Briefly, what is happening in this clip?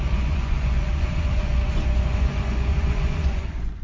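1965 Dodge Coronet altered-wheelbase car's engine idling steadily with a deep, even sound, still warming up from a cold start.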